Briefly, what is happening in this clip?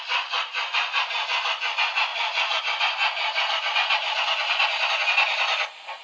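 ZIMO DCC sound decoder in a Hornby model of the BR Standard Class 8 'Duke of Gloucester', playing steam-locomotive exhaust chuffs through its small speaker.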